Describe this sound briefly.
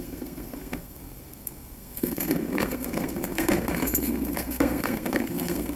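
A plastic ball rolling and rattling around the plastic track of a circular cat toy, with clicks and taps as a cat bats at it and paws the cardboard scratch pad.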